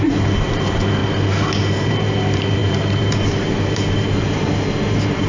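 Steady low hum of bakery equipment in a tiled workroom, with a few faint clicks and taps.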